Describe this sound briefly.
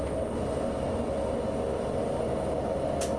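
ČD class 842 diesel railcar running along the line, heard from the driver's cab: a steady engine drone mixed with wheel and rail noise.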